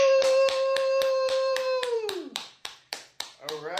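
Hands clapping in a steady rhythm, about four claps a second, under a long held "woo" cheer that falls away about two seconds in; the claps then thin out.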